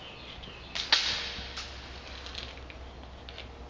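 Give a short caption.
Scattered scuffs and light clicks from someone moving about on a gritty floor and handling the camera.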